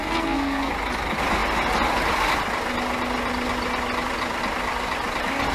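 Scania K410 coach's diesel engine idling with a steady low rumble. A hiss swells about one and a half to two and a half seconds in, and a few short pitched tones sound near the start.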